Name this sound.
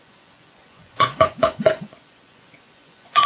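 beer pouring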